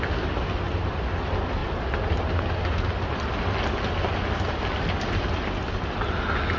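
Steady rain falling on leaves and foliage, with scattered drops ticking.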